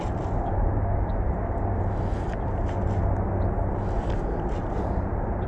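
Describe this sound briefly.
Steady low outdoor rumble with a few faint, scattered clicks.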